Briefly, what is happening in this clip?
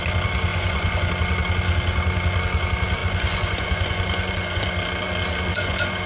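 Sunbeam electric stand mixer running steadily, its beaters churning thick cookie dough in a stainless steel bowl, with scattered light clicks.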